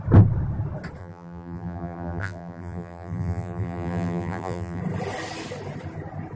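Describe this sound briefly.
Gas stove burner lit by hand with a flame.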